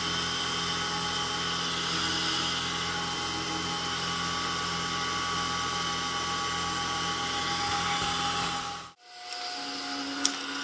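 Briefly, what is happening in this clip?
Electric gyro of a Sfena artificial horizon spinning, a steady whine made of several held pitches.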